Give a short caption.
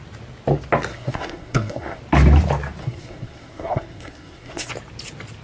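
Handling noise: scattered light clicks and knocks.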